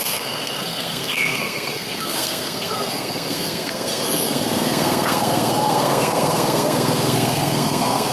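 Outdoor ambience: a steady high insect drone, with a short high call that drops in pitch about a second in. A low rumble swells through the middle and eases off near the end.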